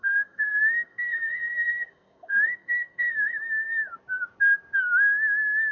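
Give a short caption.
A man whistling a tune through pursed lips.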